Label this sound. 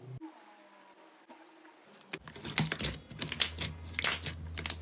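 slime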